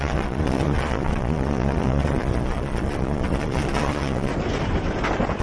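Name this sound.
motorcycle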